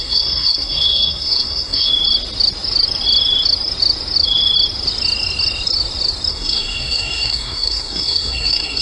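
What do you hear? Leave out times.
Chorus of crickets chirping in fast pulses.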